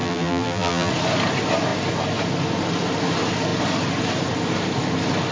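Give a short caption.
Onion, tomato purée and spices sizzling in hot oil in a cast-iron pot as they are stirred with a wooden spoon: a steady frying hiss with a few faint scrapes of the spoon.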